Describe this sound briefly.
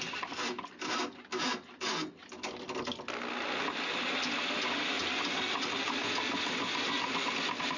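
Water running into a kitchen sink that is plugged with grease, splashing unevenly with knocks and short breaks.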